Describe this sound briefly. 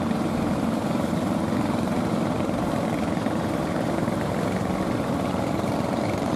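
Engines of several motorized outrigger fishing boats running steadily as the boats move through the surf.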